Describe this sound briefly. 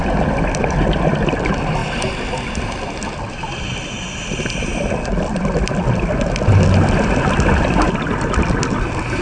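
Muffled underwater sound of a scuba diver breathing through a regulator.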